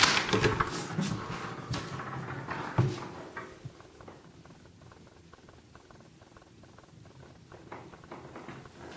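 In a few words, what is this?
handling noise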